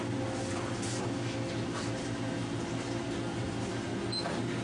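Steady low mechanical hum of room equipment, with a few brief crinkles of a plastic bag as hands work inside it over a steel sink.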